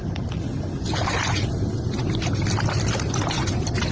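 Water splashing and lapping alongside a boat hull, with small irregular splashes over a low steady rumble.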